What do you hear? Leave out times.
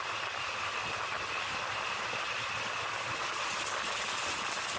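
Express passenger train running at speed, heard from the side of a coach: a steady rush of wheels on rail and passing air.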